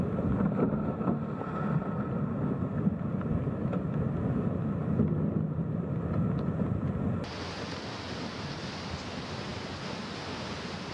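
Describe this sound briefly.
Rushing of a fast, swollen flood river: a dense, steady noise of churning water.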